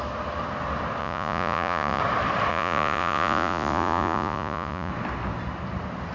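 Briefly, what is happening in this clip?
Sheffield Supertram Siemens-Duewag tram pulling away.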